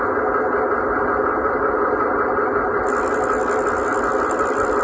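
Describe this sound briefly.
Piko garden-railway model of a DR class 110 diesel locomotive, its sound module playing a steady diesel-engine running sound through a small speaker.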